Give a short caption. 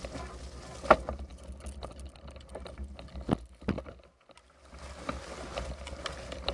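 Bicycle ridden over rough woodland ground, rattling and clicking as it jolts.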